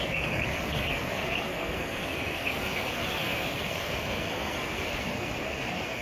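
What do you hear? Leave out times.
Steady rushing wash of sea surf breaking on a rocky shore.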